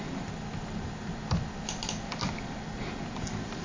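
A few faint, separate computer clicks, as from a mouse or keys, over a low steady hum.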